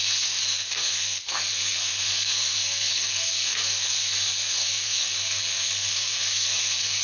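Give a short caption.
Onion and curry leaves frying in hot oil with mustard seeds and cumin, a steady sizzle. The stirring spoon knocks and scrapes against the pan a few times.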